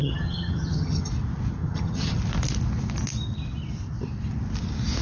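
Rustling of grass and leaf litter as a hand pulls termite mushrooms out of the soil, with a few sharp crackles between about one and a half and three seconds in.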